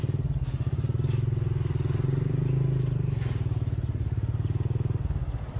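Yamaha Sniper MX 135's single-cylinder four-stroke engine running at low speed, heard from the rider's own camera, with the revs dropping as the bike slows to a stop about five seconds in.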